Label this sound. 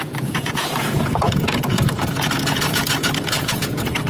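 access cover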